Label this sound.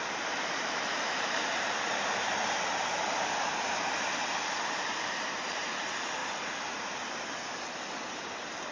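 jet engine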